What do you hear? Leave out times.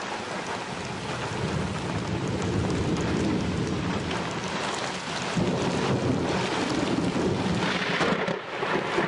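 Heavy rain from a severe thunderstorm pouring steadily.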